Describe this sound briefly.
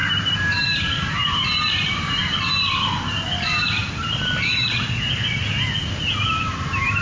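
Dawn chorus of Australian birds: many overlapping whistles and chirps, among them the varied whistles of noisy miners and the calls of Australian magpies.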